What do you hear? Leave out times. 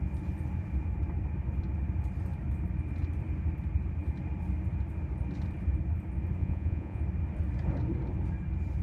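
Bombardier Contessa electric train running at speed, heard from inside the passenger car: a steady low rumble with a faint steady high whine.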